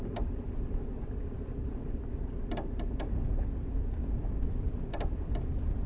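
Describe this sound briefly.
Steady low rumble and hum aboard a sailing clipper under way, with scattered sharp clicks and ticks from the rig.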